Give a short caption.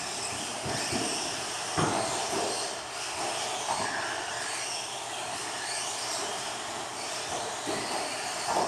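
Several electric RC stadium trucks racing on a dirt track: their brushless motors whining up and down in pitch as they speed up, slow and pass, with several sharp knocks along the way.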